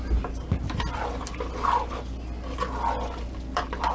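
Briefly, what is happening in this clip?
Pasta in thick Alfredo sauce being stirred in a stainless steel pot with a spatula: irregular wet squelching and scraping, with a few sharp clicks of the utensil against the pot.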